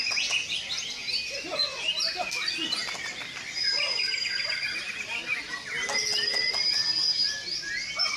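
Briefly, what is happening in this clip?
Several caged white-rumped shamas (murai batu) singing at once. Their songs overlap in a dense mix of whistles, chirps and quick trills, with one short high whistle repeated again and again.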